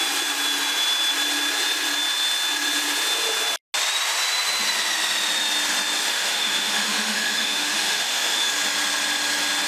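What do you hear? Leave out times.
Three short rasping strokes of a spokeshave shaving a wooden kayak stem.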